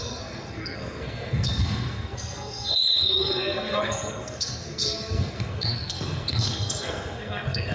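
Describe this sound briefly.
Basketball game on a hardwood gym floor: a ball dribbling with repeated sharp bounces, sneakers squeaking briefly a few times, and players shouting to each other, all echoing in the large hall.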